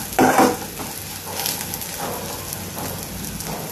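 Bitter gourd slices sizzling in oil in a metal frying pan while a metal spoon stirs and scrapes them. The scrapes come as a few separate strokes, the loudest about half a second in.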